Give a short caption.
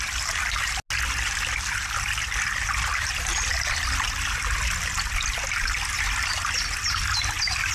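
Small forest brook flowing and trickling over a low step of stones and roots: a steady splashing babble of water.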